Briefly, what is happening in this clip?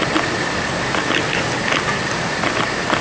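Scattered light clicks and taps in quick, irregular runs over a faint steady hiss.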